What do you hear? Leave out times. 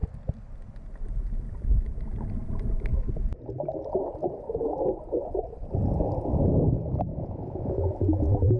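Muffled water sloshing and gurgling heard through an underwater camera, with scattered small clicks.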